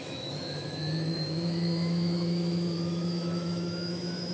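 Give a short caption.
Turbine engines of a Bell UH-1H Huey and a Hughes OH-6 Loach helicopter spooling up during start-up: a whine that climbs steadily in pitch.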